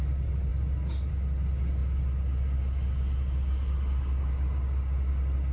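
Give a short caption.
Cabin sound of an Alexander Dennis Enviro400 MMC (E40D) diesel double-decker bus on the move: a steady, loud low rumble of engine and road.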